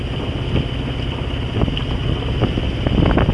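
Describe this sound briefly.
Wind buffeting the microphone in uneven gusts aboard a sailboat under way, over a steady low rumble.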